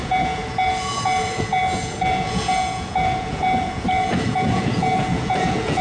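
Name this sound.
crossing alarm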